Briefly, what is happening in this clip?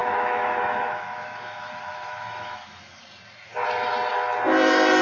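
BNSF locomotive air horn sounding two long blasts of the long-long-short-long grade-crossing warning.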